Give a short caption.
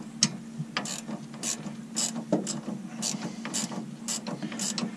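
Spanner tightening the stern gland's adjusting nuts on a narrowboat's propeller shaft: a string of irregular metallic clicks and ticks, over a steady low hum. The gland is being done up evenly to compress the newly fitted packing rope around the shaft.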